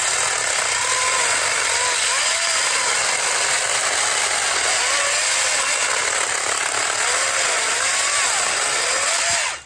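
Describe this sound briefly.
Wild Badger Power WB20VCS2AH 20-volt cordless 12-inch chainsaw cutting through a 4 to 5 inch piece of wood, its electric motor and chain running loud and steady, the pitch dipping and rising as the chain bites.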